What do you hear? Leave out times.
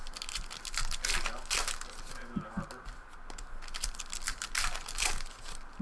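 Foil trading-card packs being handled, stacked and torn open on a table: irregular sharp clicks and taps of packs and cards, with some wrapper crinkling.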